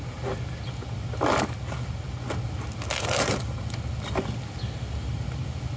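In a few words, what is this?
soil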